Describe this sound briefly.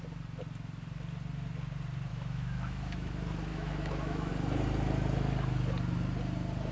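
Close-up chewing and crunching of crisp food, heard as many small clicks.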